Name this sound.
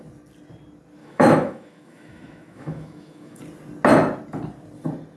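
glass bowl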